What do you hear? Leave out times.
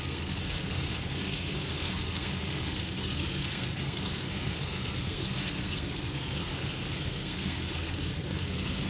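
A car driving through heavy rain, heard from inside the cabin: rain on the windshield and roof over the steady low rumble of engine and road.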